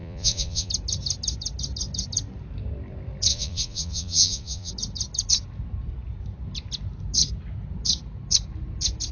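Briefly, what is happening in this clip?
Velvet-fronted nuthatch calls.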